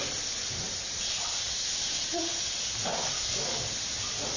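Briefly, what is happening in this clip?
A knitted throw blanket rustling and swishing as a baby waves it about, with a few soft thumps of arms and fabric on a foam play mat.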